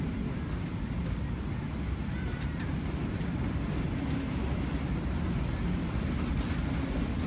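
Red double-deck regional passenger train running alongside on a steel truss railway bridge: a steady low noise with no break.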